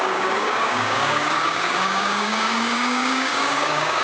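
Vitamix blender running, churning thick pancake batter, with its motor pitch climbing steadily for a couple of seconds in the middle.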